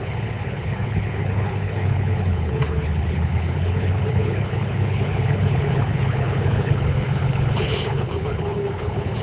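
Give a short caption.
Diesel engines running steadily: a dump truck tipping its bed to unload soil, with a small Komatsu bulldozer also running.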